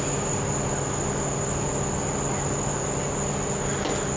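Crickets singing in a steady, even high trill, over a faint low hum. A single sharp click about four seconds in.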